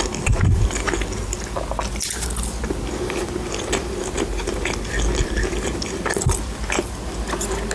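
Close-miked chewing of a McDonald's chicken nugget: soft wet mouth sounds with small crunches and clicks, and a couple of louder low knocks. Near the end, a sip through a straw.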